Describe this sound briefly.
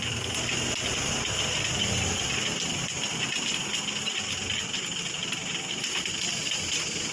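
A motor or engine running steadily, with a few faint light clicks.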